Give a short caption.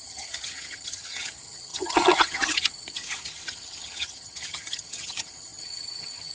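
Water scooped from a plastic bucket with a plastic scoop and poured onto loose soil, heard as splashes and trickles.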